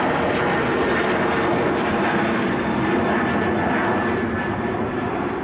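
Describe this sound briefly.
Airbus A300-600ST Beluga's two General Electric CF6-80C2 turbofan engines at takeoff power as the jet lifts off and climbs away.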